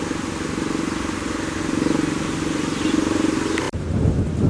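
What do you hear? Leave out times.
Passenger train running on the tracks: a steady rumble with a low hum that slowly grows louder.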